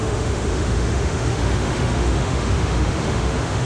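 Steady rushing noise with an uneven low rumble: wind buffeting an outdoor handheld microphone.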